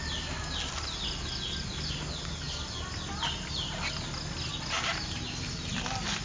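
Small birds chirping in quick, repeated short notes that fall in pitch, several a second, with a few knocks of husked coconuts being picked up and handled, the loudest about four and a half seconds in.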